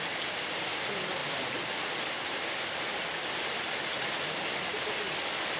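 Light rain falling on a pond, a steady even hiss.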